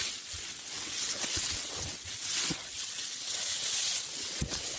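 Tall grass rustling and brushing as someone pushes through it, with a few dull thumps, the loudest near the end.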